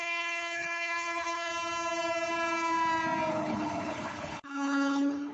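A passing train's horn blows long and steady, then drops in pitch as the train goes by, while the rumble of the wheels swells. After a sudden cut, a second train's horn gives a short blast over quieter running noise.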